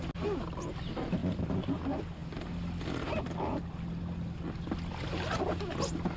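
Yamaha jet ski engine idling with a steady low hum, while water sloshes and splashes against the hull as a thrashing mackerel is hauled alongside and lifted aboard.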